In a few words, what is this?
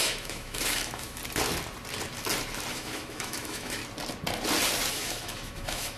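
plastic wrapping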